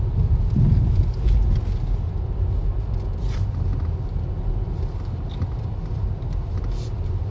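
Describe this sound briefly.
Steady low road rumble heard inside a car rolling over a bumpy dirt road.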